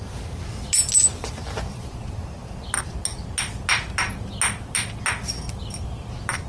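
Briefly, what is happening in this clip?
Quartzite hammerstone tapping and rubbing the edge of an Edwards chert biface: quick clusters of sharp stone-on-stone clicks with a glassy ring, the kind of edge battering and abrasion that prepares striking platforms. A few heavier single knocks stand out among them.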